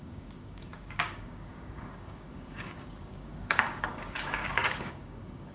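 Metal clicks and clinks from a camera strap's quick-release hardware as a DSLR camera is handled and set down on a wooden table. There is one sharp click a little over half a second in, then a cluster of clinks and rattles around three and a half to four and a half seconds in.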